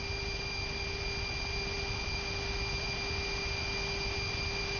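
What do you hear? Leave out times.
Steady airflow and jet engine noise in an airliner cockpit in flight, with a constant low hum and two thin high whines running under it.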